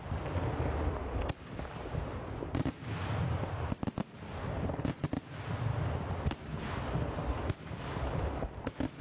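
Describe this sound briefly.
Daytime aerial fireworks: a dense, rapid barrage of salute bangs bursting overhead, one report hard on another.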